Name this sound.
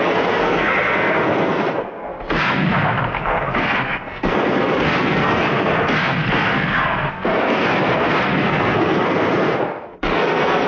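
machine gun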